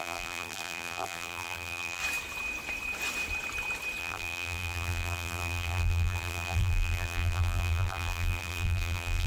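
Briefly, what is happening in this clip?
Water trickling among rocks, with scattered clicks of stones being shifted by hand and a thin, steady high-pitched whine.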